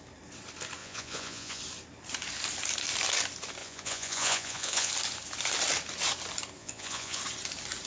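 Packing wrap crumpling and rustling as an item is unwrapped by hand, loudest in the middle and fading out near the end.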